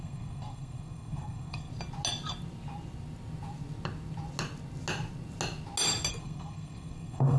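A knife clinking and tapping against a ceramic plate while slicing a soft sponge cake: a few sharp, irregular clicks, with a duller knock near the end.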